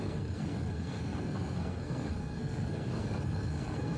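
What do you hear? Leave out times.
A steady, loud, low rumbling drone with no breaks.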